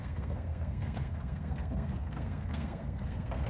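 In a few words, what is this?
car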